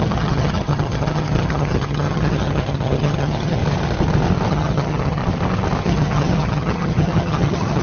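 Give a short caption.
Firecrackers packed inside a burning Ravana effigy going off in a dense, continuous barrage of loud bangs and crackles that never lets up.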